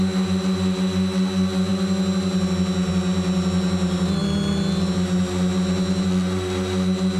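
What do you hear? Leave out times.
Quadcopter's electric motors and propellers running in a steady hover, a droning hum with a thin high whine above it and a fast flutter, heard from the camera mounted on the craft.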